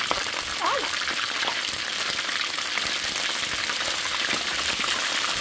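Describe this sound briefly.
Chicken wings frying in hot oil: a steady, dense sizzle with fine crackling throughout.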